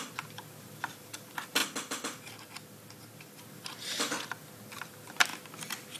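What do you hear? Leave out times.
Light clicks and short clattering scrapes of a V-GeN DDR3 laptop RAM stick being handled and pushed into the SO-DIMM slot of a mini PC. The clicks come in small flurries.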